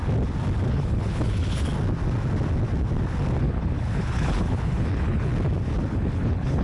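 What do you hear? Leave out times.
Car driving at road speed: a loud, steady low rumble of wind and road noise, with a few brief swells of higher hiss.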